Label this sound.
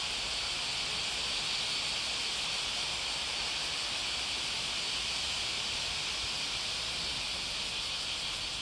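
hiss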